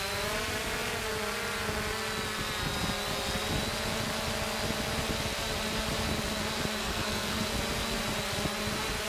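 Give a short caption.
3DR Solo quadcopter's electric motors and propellers whirring steadily, their pitch sliding up and down as the throttle changes, with a thin high whine held throughout.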